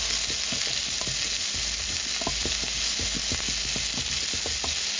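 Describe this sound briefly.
Chopped red onion frying in hot oil in a nonstick pan.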